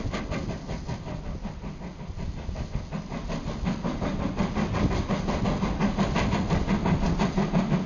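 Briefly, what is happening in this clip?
Freight train passing, its wagon wheels clattering over the rail joints in a fast, dense run of clicks over a rumble.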